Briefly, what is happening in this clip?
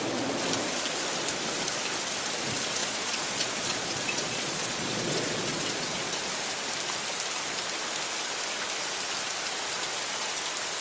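Steady storm rain, a dense even hiss with scattered small drop ticks.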